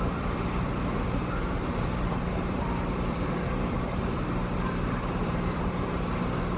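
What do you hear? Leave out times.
Tractor engine running steadily, heard from inside the cab as an even, constant drone.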